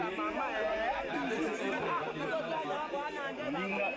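Indistinct chatter of several people talking at once, with no single voice standing out.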